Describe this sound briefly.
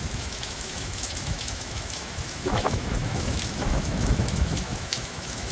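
Steady rain falling hard, with sharp drop hits close to the microphone.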